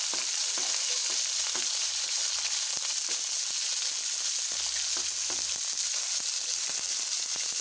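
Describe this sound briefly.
Chopped garlic sizzling in hot oil in a steel wok, a steady frying hiss, with a flat spatula stirring and scraping through it now and then.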